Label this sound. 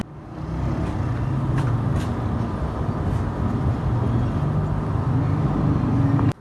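rumble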